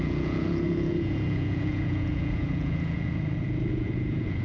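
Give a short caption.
Harley-Davidson Forty-Eight's air-cooled V-twin running at low revs as the bike slows from town speed nearly to a stop, with road and wind noise.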